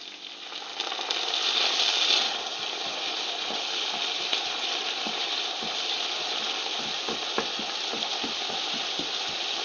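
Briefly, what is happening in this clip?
Chopped onions frying in oil with a splash of water in a non-stick pan, stirred with a wooden spoon.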